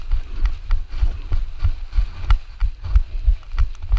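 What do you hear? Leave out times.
Wind buffeting a GoPro camera's microphone, a low, uneven rumble, with scattered sharp clicks.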